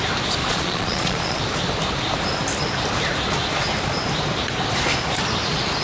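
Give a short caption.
Several sharp clicks of a machete blade cutting through a raw chicken.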